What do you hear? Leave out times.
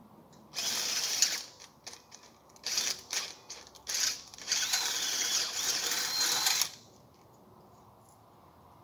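Power drill boring into an aluminium door-rail profile, a notch cut-out in the bottom rail.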